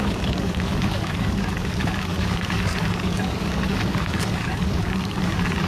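Bicycle rolling along a forest track: a steady rumble of the tyres on the path, with scattered small crackles and ticks.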